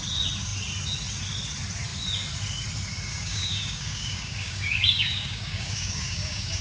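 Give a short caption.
Birds chirping in the trees: many short chirps in quick succession, over a steady low rumble and a faint steady high whine.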